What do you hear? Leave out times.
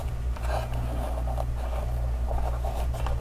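Fingers rustling and scraping a fabric scarf against card stock while pressing it into place, over a steady low hum.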